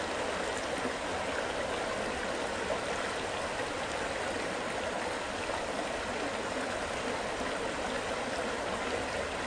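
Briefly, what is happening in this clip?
Shallow rocky creek rushing over small rapids: a steady, even sound of running water.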